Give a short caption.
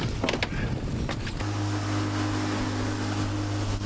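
Wind and water noise with a few knocks.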